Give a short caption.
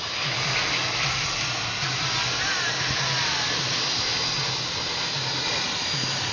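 Small turbine engine of a radio-controlled model jet running with a steady high whine as the jet flies over the field.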